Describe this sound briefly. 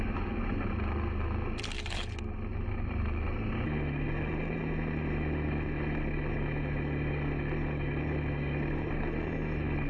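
Quad bike (ATV) engine running while being ridden off-road.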